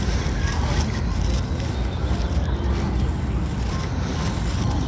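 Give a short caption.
Wind on a phone's microphone during a walk outdoors: a steady low rumble with hiss.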